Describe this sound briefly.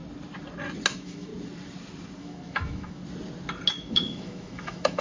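Glassware clinking and knocking on a lab bench as a small glass beaker and a reagent bottle are handled and set down: a scatter of sharp clinks.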